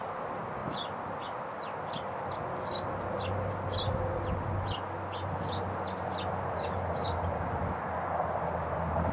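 Small songbirds calling: a run of short, high chirps, each falling in pitch, two or three a second, over a steady low background rumble that gains a low hum a few seconds in.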